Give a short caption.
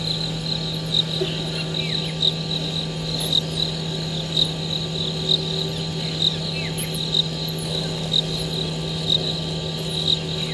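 Night insects, crickets, trilling steadily in a high continuous chorus.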